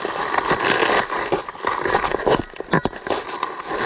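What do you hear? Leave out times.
Rustling and crackling of dry leaves and twigs underfoot and camera-handling noise as the camera is carried and set down on the forest floor.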